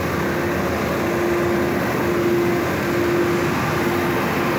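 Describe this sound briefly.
Wheat flour mill machinery, roller mills and their motors, running together as a loud, even drone with a steady hum.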